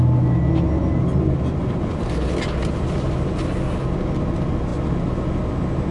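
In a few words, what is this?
passing train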